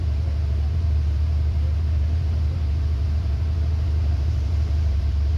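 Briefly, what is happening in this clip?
A boat's engine running steadily while the boat is under way: a loud, low, even drone.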